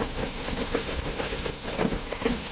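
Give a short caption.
Sheep and lambs moving about in a pen, with rustling and shuffling.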